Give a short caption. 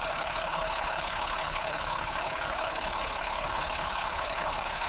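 2012 International MaxxForce DT inline-six turbo diesel idling steadily in the truck's engine bay.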